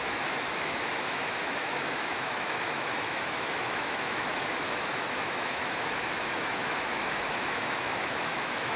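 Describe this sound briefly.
Shallow river running over gravel.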